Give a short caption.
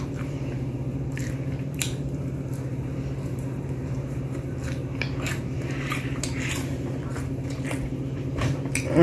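Close-up eating sounds of a person biting and chewing a sauced fried chicken wing: short wet smacks and crunches scattered throughout. A steady low hum runs underneath.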